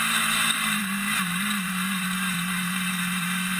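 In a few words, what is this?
race car engine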